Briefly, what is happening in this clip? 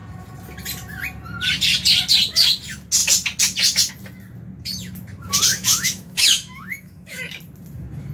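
Lovebirds chirping and chattering in rapid high-pitched bursts.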